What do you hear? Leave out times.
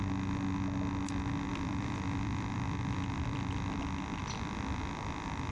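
A low steady hum.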